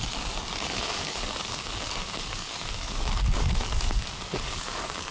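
Pork skewers sizzling over a charcoal grill, a steady hiss of fat and juices on the hot coals. A few low bumps come about three seconds in.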